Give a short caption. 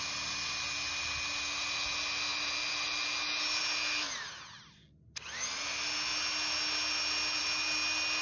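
Dremel rotary tool with a cutoff wheel, running off a DIY power station's 1000-watt inverter as a load test.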